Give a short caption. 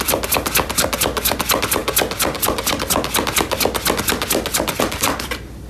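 Tarot deck being shuffled by hand.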